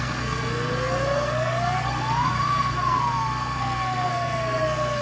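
Fire engine siren wailing: one slow rise in pitch peaking about halfway through, then a long slow fall. Beneath it is a steady low engine drone, and a steady high tone runs alongside it.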